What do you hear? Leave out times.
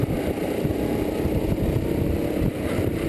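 Go-kart engine heard from on board, running hard at speed, its pitch dipping as it slows for corners and rising again as it accelerates out, over low rumbling wind and road noise.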